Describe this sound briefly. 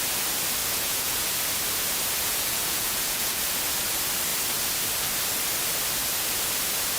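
Loud, steady static hiss like white noise, brightest in the high frequencies and unchanging throughout, with no other sound.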